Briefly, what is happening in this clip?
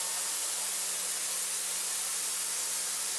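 DMG MORI CMX1100V vertical machining center high-speed milling 1045 steel dry with a half-inch Sandvik five-flute end mill at about 9,000 rpm, full 1-inch depth of cut: a steady hissing cut with a faint steady whine underneath.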